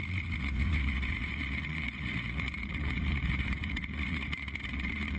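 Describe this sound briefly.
Chinook Plus 2 ultralight's engine and propeller running steadily at cruise power in flight.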